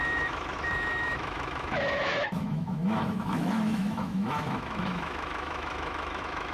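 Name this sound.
reversing alarm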